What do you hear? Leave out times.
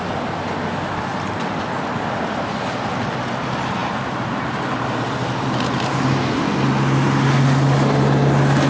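Approaching diesel freight locomotive running steadily.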